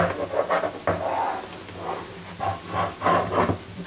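Handling noise from a white plastic motorized turntable base: a sharp click near the start, then irregular small clicks and rubbing of plastic as the power plug is seated and the unit is turned in the hands.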